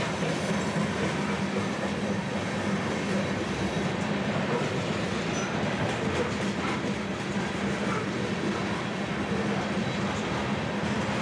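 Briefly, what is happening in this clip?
Steady rolling noise of a long freight train of covered hopper cars passing close by: steel wheels running over the rails.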